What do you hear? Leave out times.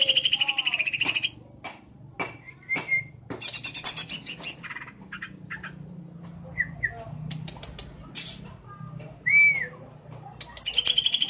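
Male green leafbird (cucak ijo) singing.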